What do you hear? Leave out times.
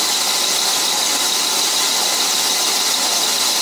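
Metal lathe running while the cutting tool, fed by hand with the compound slide, turns a taper on a round bar.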